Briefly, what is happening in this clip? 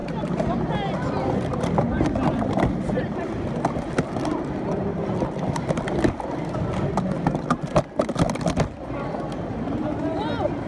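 Plastic sport-stacking cups clacking quickly against each other and the mat as they are stacked up and down in 3-6-3 sequences, in many quick runs of sharp clicks. Steady chatter of a crowded hall runs underneath.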